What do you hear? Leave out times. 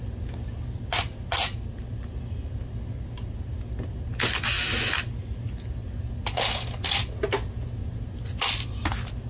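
Hand screwdriver backing screws out of a plastic projector case: scattered clicks and taps.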